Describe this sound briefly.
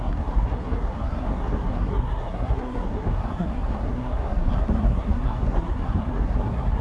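Steady low rumble of a car driving on a highway, tyre and engine noise heard from inside the cabin.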